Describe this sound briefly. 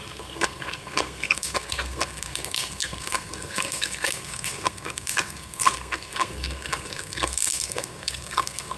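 Close-miked chewing of crisp raw greens: a long run of short, sharp crunches and wet clicks.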